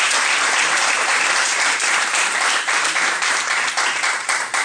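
Audience applauding, thinning out into separate claps and dying away near the end.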